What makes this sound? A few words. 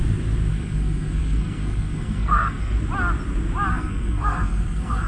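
bird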